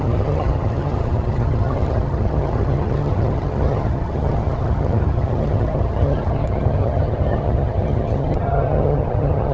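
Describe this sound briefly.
Steady low engine drone of a river cruise boat under way, with a slow, regular throb.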